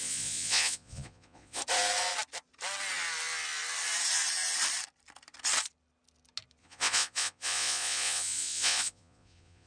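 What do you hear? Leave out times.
Handheld rotary tool with an abrasive attachment grinding the surface of a stainless steel tube.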